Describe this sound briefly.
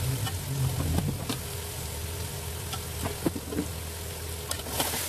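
A metal slotted spoon stirring beef and masala in an aluminium pot, scraping the metal in repeated bursts, with a gentle sizzle of the frying masala over a steady background hum.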